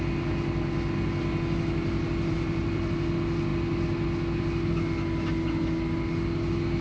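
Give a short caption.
Rebuilt Edmiston hydraulic circular sawmill running, its power unit and hydraulics making a loud, steady drone.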